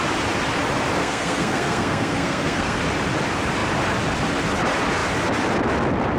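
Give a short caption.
Wind buffeting the microphone of a camera held on a moving motorcycle: a loud, steady rush of noise. The motorcycle's engine hum shows faintly underneath at times.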